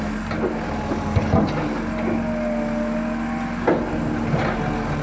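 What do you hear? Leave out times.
Diesel engine of a 1974 Lännen UM 1680M wheeled excavator running under working load, its note dipping and rising as the boom and bucket work, with a higher whine that shifts in pitch.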